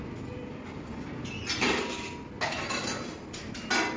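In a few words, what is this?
gym machine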